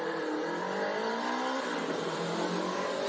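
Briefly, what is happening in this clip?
A rally car's engine revving hard and changing gear, its pitch repeatedly climbing and dropping.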